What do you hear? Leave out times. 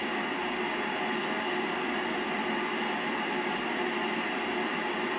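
Steady open-squelch receiver hiss from the Yaesu FT-847 tuned to the ISS voice repeater downlink on 437.800 MHz, with no station coming through.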